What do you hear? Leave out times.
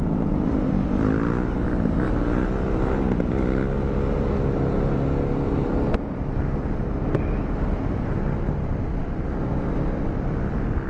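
Motorcycle engine running under way.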